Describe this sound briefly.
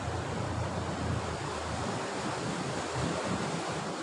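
Sea surf breaking and washing against the shore, with wind buffeting the microphone.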